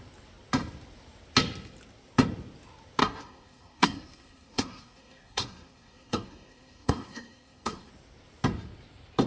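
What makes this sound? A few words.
kitchen tool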